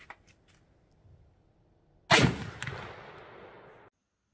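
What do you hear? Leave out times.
A 6.5×55 Swedish M96 Mauser bolt-action rifle: a few clicks as the rifle is handled and readied.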